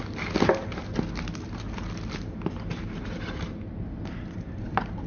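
Trading-card packs and their cardboard box being handled: irregular crinkling and rustling, with a louder rustle about half a second in and a sharp click near the end.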